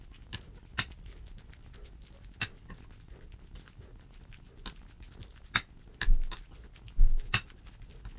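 Spoon stirring diced banana and hazelnut tahini in a plate, with irregular clinks and taps of the spoon against the plate, the loudest a few in quick succession about two thirds of the way through.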